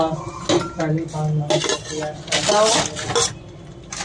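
A metal spoon clinking and scraping against an aluminium cooking pot while spreading parboiled rice for biryani, with several sharp metallic knocks.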